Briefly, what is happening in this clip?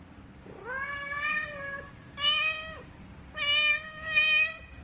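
Nursing mother cat meowing repeatedly to her kittens: five drawn-out, level-pitched meows.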